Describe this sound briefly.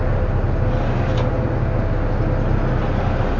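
Steady mechanical drone of a truck engine running, driving the hydraulics of an Amco Veba truck-mounted knuckle-boom crane as the boom folds down into its stowed position.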